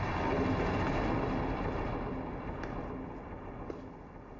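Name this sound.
rumble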